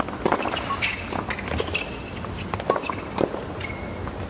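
Tennis rally on a hard court: sharp knocks of racquet strikes and ball bounces, several short shoe squeaks on the court surface, and running footsteps.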